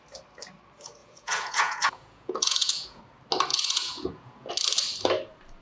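Socket ratchet clicking in three quick strokes on the castle nut at the centre of a restored 1962 Vespa's wheel hub, with small metallic clinks of the wheel nuts being handled before it. The sound cuts off abruptly near the end.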